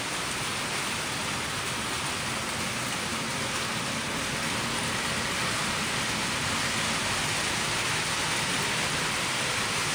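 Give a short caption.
Steady rain falling on grass, puddles and concrete paving slabs: an even hiss.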